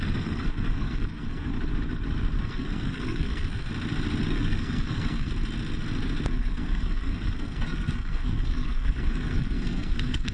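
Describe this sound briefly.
A two-wheel walking tractor's single-cylinder diesel engine runs loud and steady, hauling a trailer loaded with rice sacks.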